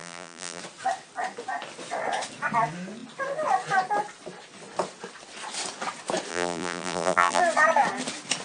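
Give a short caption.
Playing dogs, a bull terrier puppy among them, making many short, wavering whining vocal sounds, with scattered light clicks and knocks.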